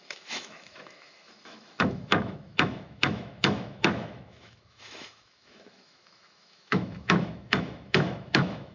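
Hammer driving nails through poplar lap siding into a wooden frame: two runs of about six blows each, roughly two and a half blows a second, with a pause of a few seconds between them.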